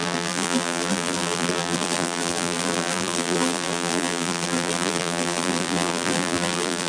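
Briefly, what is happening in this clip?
Ocean surf and wind buffeting the microphone, with horses' hooves splashing through shallow water.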